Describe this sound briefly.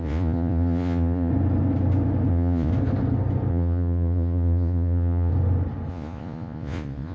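Inside a Mercedes-Benz Citaro diesel single-deck bus: the engine drones and the body rattles as it drives.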